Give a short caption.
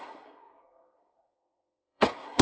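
Smith & Wesson Victory 22 pistol firing .22 LR rounds semi-automatically.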